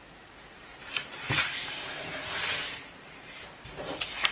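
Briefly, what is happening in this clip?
A sheet of A4 paper handled and folded by hand on a table: irregular rustling and sliding, broken by short sharp clicks as the folds are pressed and creased flat with the fingers.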